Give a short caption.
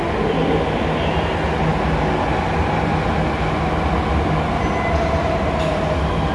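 MRT Jakarta electric metro train in an underground station.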